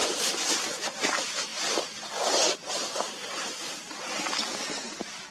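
Camera handling noise as the camera is readjusted: irregular rustling and rubbing right at the built-in microphone, with many small clicks and knocks. It dies down shortly before the end.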